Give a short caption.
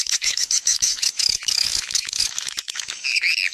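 Swiftlet lure recording: dense, continuous high-pitched twittering chirps and rapid clicking calls of swiftlets, the kind played from a swiftlet house to draw the birds in to nest.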